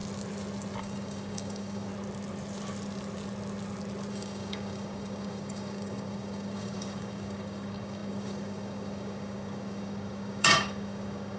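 Herring fillets sizzling in oil in a hot frying pan, over a steady hum from the kitchen extractor fan. A brief clatter about ten and a half seconds in.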